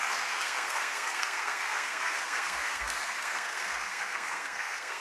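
Audience in a lecture hall applauding steadily, the clapping beginning to die away near the end.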